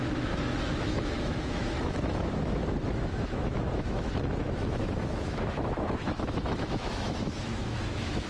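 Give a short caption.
Twin Mercury outboard motors running a boat at speed, with heavy wind buffeting the microphone and water rushing past the hull.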